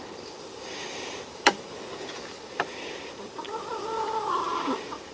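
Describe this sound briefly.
Two sharp clicks.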